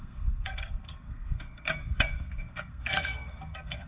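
Irregular sharp metallic clicks and clinks from a hand tool tightening a small screw, a dozen or so in four seconds, some with a brief metallic ring.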